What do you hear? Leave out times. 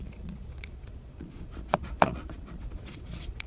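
Pencil scratching faintly on paper in short sketching strokes.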